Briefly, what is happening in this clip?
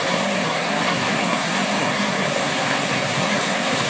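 Case IH Axial-Flow combine harvesting corn, its engine and threshing machinery running in a loud, steady drone.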